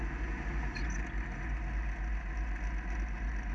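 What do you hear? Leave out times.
Kubota zero-turn mower with a 54-inch deck running steadily while mowing grass: an even, unbroken engine drone with a heavy low rumble.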